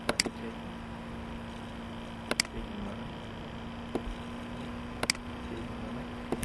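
Computer mouse button clicks, about five spaced a second or two apart, most heard as a quick double tick of press and release, over a faint steady electrical hum.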